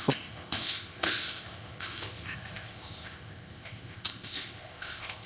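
Steel spoon scraping and clinking on a stainless steel serving plate as biryani is served, in scattered short strokes: several in the first second and a half, more from about four seconds in.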